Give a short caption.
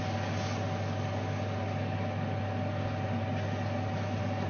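Wooden spoon stirring mince and gravy in a stainless steel pot, with faint scattered scrapes and knocks, over a loud steady low hum with a thin whine above it.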